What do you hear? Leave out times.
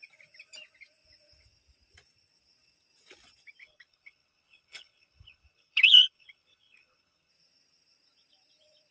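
Bulbul calls at the nest.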